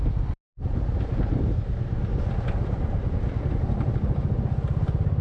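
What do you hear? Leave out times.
Steady rush of road and wind noise from a moving vehicle, with wind buffeting the microphone.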